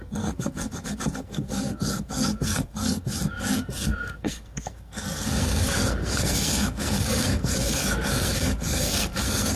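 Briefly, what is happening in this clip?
Spyderco Para 2 Wharncliffe steel blade stroked back and forth across a wet, roughly 600-grit sharpening stone in freehand sharpening, a repeated rasping scrape.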